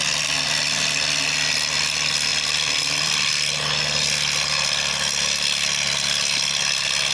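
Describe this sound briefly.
Vintage farm tractor engine working under heavy load as it pulls a weight-transfer sled.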